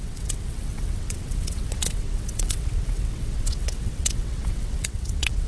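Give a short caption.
Mountain wind with a low, steady rumble and scattered raindrops ticking sharply.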